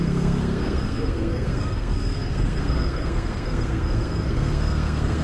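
City street traffic: a motor vehicle's engine running close by, a steady low rumble.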